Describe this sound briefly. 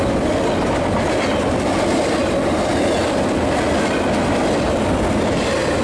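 Double-stack intermodal freight train rolling past: a steady, loud rumble and clatter of well-car wheels on the rails.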